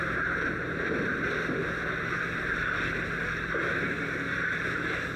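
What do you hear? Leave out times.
Fire hose nozzle spraying a water stream into a burning vehicle's cab: a steady rushing hiss of water, with a steady low hum underneath.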